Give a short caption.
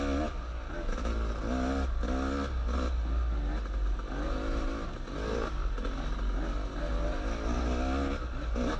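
Two-stroke enduro dirt bike engines revving up and dropping off again and again as the riders work the throttle through tight forest single-track, heard close up from on board one of the bikes.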